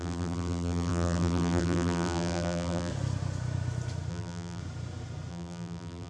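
A motor vehicle passing by: its engine hum swells to its loudest about two seconds in, drops slightly in pitch, then fades away.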